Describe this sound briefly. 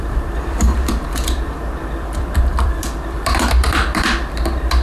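Typing on a computer keyboard: quick runs of key clicks broken by short pauses, over a steady low hum.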